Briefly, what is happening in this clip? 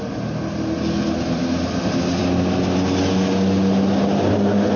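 Heritage Red Set F1 electric train accelerating.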